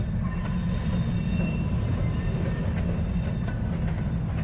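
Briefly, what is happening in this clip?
Freight train of covered hopper cars rolling past at close range: a steady low rumble of steel wheels on rail.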